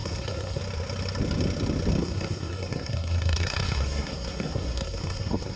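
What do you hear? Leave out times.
Allis-Chalmers WD tractor's four-cylinder engine running steadily while the tractor works a box scraper through the feed-lot mud, with wind gusting on the microphone now and then.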